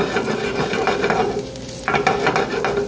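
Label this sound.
frying garlic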